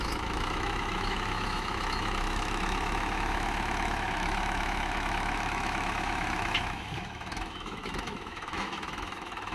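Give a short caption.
Swaraj 843 XM tractor's three-cylinder diesel engine running hard under load, its note dipping and picking up again several times as the tractor strains to haul a loaded sand trailer with its rear wheels dug into loose sand.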